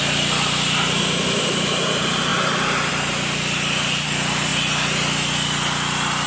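Pressure washer running steadily, its jet hissing and spraying against the underside of a lawn mower deck, over the constant hum of the washer's pump motor.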